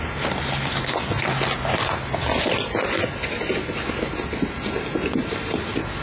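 Hands handling a silicone resuscitator bag: a series of sharp clicks and rubbery rubbing noises, thickest about a half to two and a half seconds in, then a few scattered ones.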